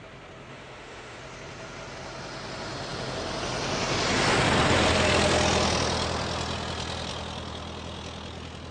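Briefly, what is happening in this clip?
Vintage car driving past.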